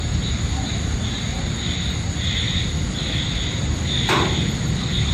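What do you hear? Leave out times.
Crickets and other dusk insects chirping.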